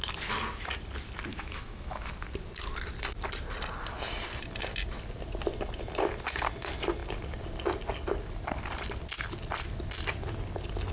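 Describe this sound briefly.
Close-miked eating sounds of fried Maggi instant noodles being chewed and slurped off a fork, with many sharp, irregular wet mouth clicks.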